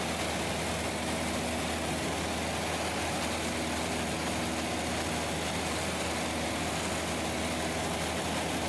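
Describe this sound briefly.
Light high-wing propeller plane's engine and propeller droning steadily, heard inside the cabin, with a constant rush of air noise over it.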